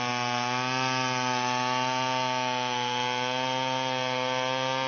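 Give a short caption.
Two-stroke Tecomec chainsaw ripping lengthwise through a coconut log at a steady high engine speed.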